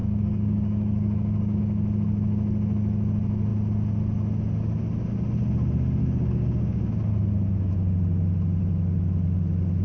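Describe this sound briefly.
Duramax V8 turbodiesel pickup engine running steadily under heavy load, heard from inside the cab while towing a stuck semi truck up a steep grade.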